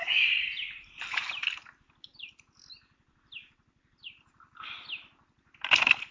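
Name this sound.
bird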